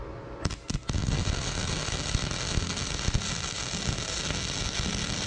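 Wire-feed welder's arc on a steel frame: a few short crackles as the arc strikes about half a second in, then steady crackling as a continuous weld bead is run.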